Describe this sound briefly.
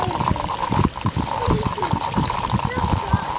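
Water gurgling and bubbling as it wells up out of a hole in the ground around a buried pipe opening, in irregular bursts: an underground water leak pushing up hard enough to wash gravel out of the hole.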